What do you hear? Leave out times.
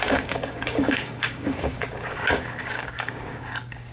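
Irregular small plastic clicks and rattles as a zip tie is threaded through the DJI Neo drone's rear prop vents and worked around the RC car body.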